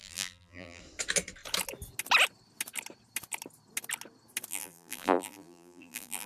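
A rapid, irregular series of sharp cracks and clicks from PCP air rifle shooting: shots and the clicks of the rifle being cycled.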